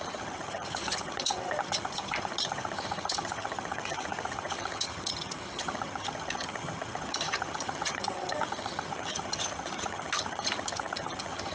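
Craft knife with an Alpha blade trimming 2 mm neoprene foam along the edge of a metal heater blend-door flap: faint scratching and irregular small clicks as the blade drags and snicks through the foam.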